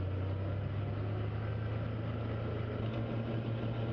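Snowmobile engine running steadily under way, heard from the rider's seat as a loud, low hum. The engine note steps up slightly about three seconds in.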